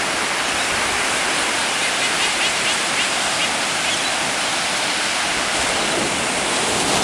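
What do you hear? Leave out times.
Ocean surf breaking and washing up a sandy beach: a steady rushing that swells and eases as the waves come in.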